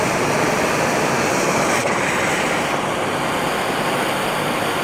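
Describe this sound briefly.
Hand-held gas torch burning with a steady hiss as its flame heats a pump's top fitting, softening the hardened isocyanate that holds it.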